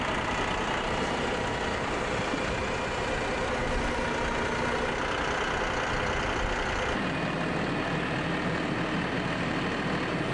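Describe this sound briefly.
John Deere utility tractor's diesel engine running steadily while it carries a loaded pallet on its front-loader forks.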